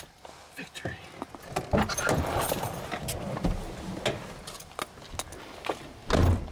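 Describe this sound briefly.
Hard metal steering-wheel lock clanking and rattling against a car's steering wheel as it is handled and fitted.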